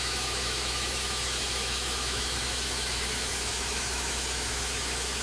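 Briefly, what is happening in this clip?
Diesel engine of a crawler-mounted blasthole drill rig running steadily: a deep even hum under a loud, constant hiss.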